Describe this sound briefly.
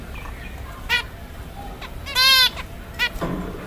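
Caged zebra finches calling: repeated short, nasal beeping calls from several birds.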